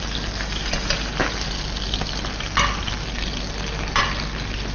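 Pieces of rui fish sizzling in hot oil in a frying pan as they are lifted out with a metal spatula once fried, with a few sharp spatula clinks, the loudest about two and a half and three and a half seconds in.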